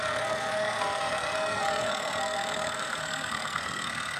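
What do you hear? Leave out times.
Fiat 640 tractor's four-cylinder diesel engine running steadily under load as it pulls a laser land leveller through loose soil. The sound grows slowly fainter.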